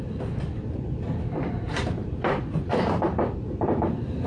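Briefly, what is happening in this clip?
Clunks and knocks from handling a wooden gingerbread clock case on a wooden table: a few light clicks, a couple of knocks.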